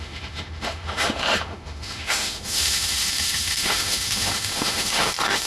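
Diced onion going onto an oiled, hot Blackstone flat-top griddle: light scattered taps at first, then a steady sizzle of onion frying in pecan oil from about halfway through. There is one sharp tap near the end.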